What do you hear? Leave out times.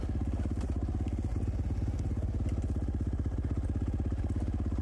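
2017 KTM 450 XC-F's single-cylinder four-stroke engine running as the dirt bike is ridden slowly along a rocky trail.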